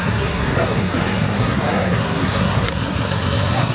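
2005 Ford F-150's 5.4-litre Triton V8 idling steadily.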